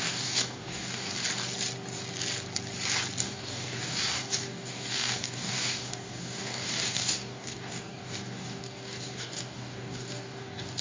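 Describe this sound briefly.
A hand squeezing and mixing coarse, wet ground chana dal batter with chopped onions in a glass bowl: irregular soft squishing and crunching.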